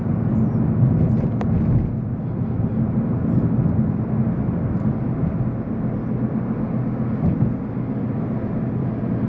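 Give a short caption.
Steady low road and tyre rumble inside the cabin of a Volkswagen Golf GTI cruising at about 30 mph, from summer tyres on 19-inch wheels, with the engine barely heard under it.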